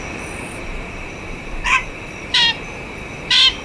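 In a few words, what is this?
currawong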